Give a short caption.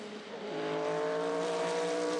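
Sauber Mercedes C11's twin-turbo Mercedes M119 V8 racing past.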